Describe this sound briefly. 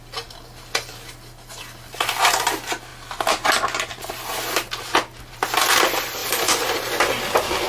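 Old adhesive textured build sheet being peeled off an aluminum 3D-printer build plate, the sticker and its glue layer tearing away in a rapid series of crackles.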